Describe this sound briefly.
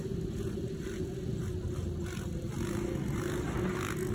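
ATV engine running hard at fairly steady revs, with scattered short clattering knocks over it.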